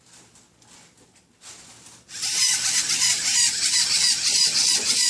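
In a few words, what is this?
robot motor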